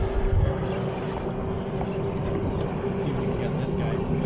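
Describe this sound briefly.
Wind and water noise around a bass boat, with a steady hum throughout.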